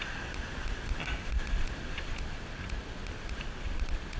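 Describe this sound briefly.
Wind buffeting the microphone of a GoPro on a moving bicycle, with a gusty low rumble and frequent small clicks and rattles from the bike rolling over the pavement.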